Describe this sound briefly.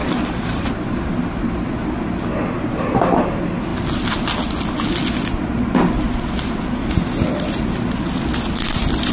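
Bubble wrap and paper packing crinkling and rustling as they are handled, with scattered sharp crackles and clicks.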